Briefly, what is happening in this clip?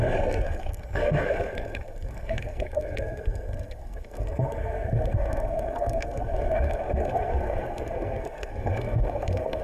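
Water gurgling and sloshing, heard muffled through an underwater camera, in irregular surges with scattered soft knocks and clicks.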